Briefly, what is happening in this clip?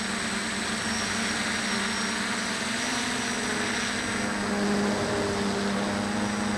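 DJI F450 quadcopter's electric motors and propellers buzzing steadily, heard from the camera on the airframe; the pitch shifts with the throttle.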